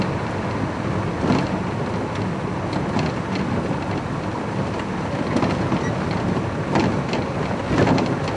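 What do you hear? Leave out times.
Game-drive vehicle driving along a dirt road: steady engine and road rumble, with a few sharp knocks.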